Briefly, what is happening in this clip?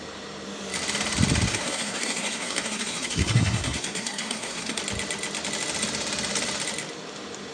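Sewing machine stitching a zip into a skirt seam.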